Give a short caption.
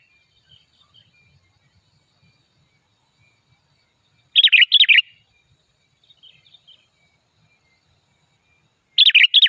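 Sooty-headed bulbul singing.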